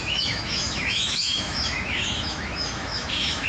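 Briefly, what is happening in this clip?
Many birds chirping, short high calls overlapping one another in a busy chorus.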